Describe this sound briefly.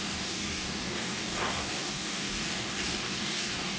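Chicken and onions frying in a pan, a steady sizzle.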